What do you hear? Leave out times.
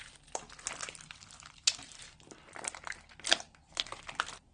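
Hands kneading and squeezing sticky slime with freshly added white glue: a dense, irregular run of wet clicks, pops and squelches as the slime is pressed and pulled apart.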